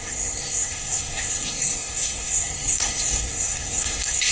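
Steady, high-pitched chorus of night insects. A single sharp click sounds about two and a half seconds in, with a few lighter clicks near the end.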